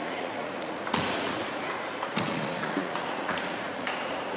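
Table tennis rally: the ball ticking sharply off the bats and the table, a click roughly every half second from about a second in.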